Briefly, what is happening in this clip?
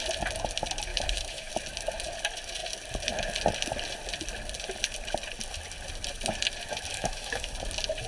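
Underwater sea ambience in shallow water just below the surface.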